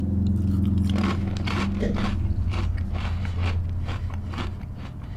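A person crunching and chewing small fish-shaped Goldfish crackers, a run of faint crisp crunches that thin out and grow quieter toward the end.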